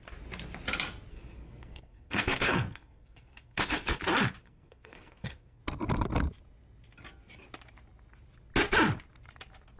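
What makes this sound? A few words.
air wrench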